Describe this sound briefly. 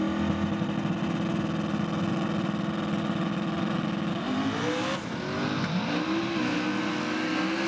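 Drag-racing cars' engines revving hard and accelerating away from the line, in several short edited clips, the pitch rising and falling with each run.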